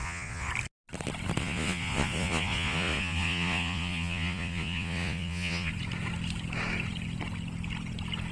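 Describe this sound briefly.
A school of patin (pangasius catfish) splashing and churning at the pond surface as they take hand-thrown feed: a steady watery splashing and patter. A low steady hum runs underneath.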